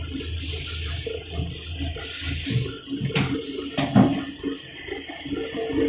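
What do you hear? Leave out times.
Sesame seed washing and peeling machine running: a steady electric motor hum over water churning in the tank, with a few sharp knocks.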